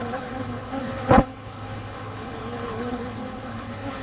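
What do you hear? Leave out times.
Honeybees buzzing steadily around an open hive, a low even hum.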